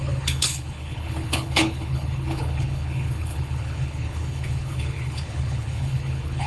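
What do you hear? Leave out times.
A gas stove being lit.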